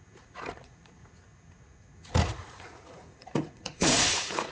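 A few light knocks of handling, then about four seconds in a pneumatic coil roofing nailer fires: a sharp, loud shot with a short hiss of exhaust air, driving a nail through the flashing shingle. Another sharp knock follows just before the end.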